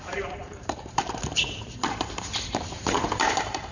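A frontenis rally: a series of sharp, echoing strikes as the rubber ball is hit with stringed rackets and slams against the concrete front wall, several in quick succession.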